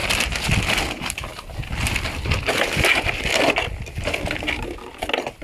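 Several Presa Canario puppies chewing and tugging at a plastic shopping bag, which crinkles and rustles in irregular bursts.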